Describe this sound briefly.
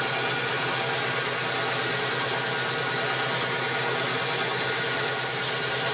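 Metal lathe running at a steady speed while a twist drill held in the tailstock bores into the spinning workpiece: an even, unchanging mechanical hum.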